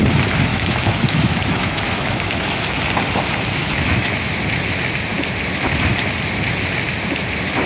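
Large fire in burning, collapsed buildings crackling: a steady hiss full of scattered small pops and snaps, with a brief louder low thud near the end.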